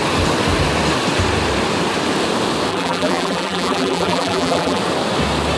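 White water of a waterfall cascade rushing steadily and loudly over boulders, pouring around a person sitting in the flow.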